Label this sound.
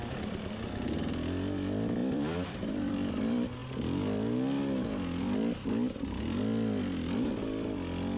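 dirt bike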